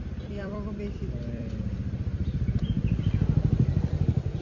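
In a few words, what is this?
motorcycle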